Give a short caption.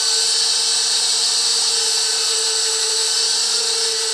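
Electric meat grinder running with a steady motor whine, grinding chunks of raw garfish as they are pushed down its feed tube.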